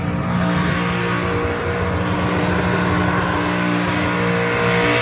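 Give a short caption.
Holden Commodore burnout car's engine held at high revs through a burnout, a steady sustained tone that wavers only slightly, over the hiss of spinning rear tyres.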